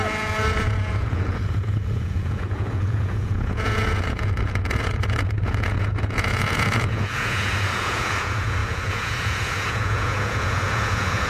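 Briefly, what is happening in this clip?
Strong wind rushing over the camera microphone during skydiving freefall, a loud steady roar and rumble.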